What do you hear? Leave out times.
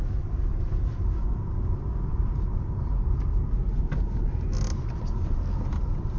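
Pickup truck engine running as it plows snow, heard from inside the cab. The hum rises and falls as the truck works back and forth, with scattered knocks and clicks.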